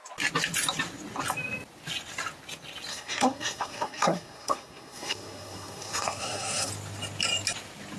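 Scattered metallic clicks, clinks and knocks from gloved hands working loose the battery hold-down and strut brace in a car's engine bay. The sharpest come about half a second in and around three and four seconds in.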